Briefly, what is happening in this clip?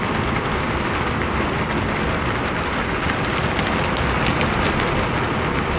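Steady rain, an even hiss with scattered louder drops, used as the cover sound under which the subliminal affirmations are hidden.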